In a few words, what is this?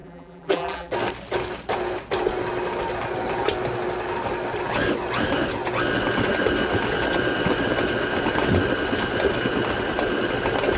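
stand mixer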